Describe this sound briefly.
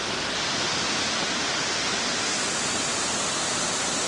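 Steady rush of Ravana Falls, a large multi-tiered waterfall, its water pouring down over rock ledges.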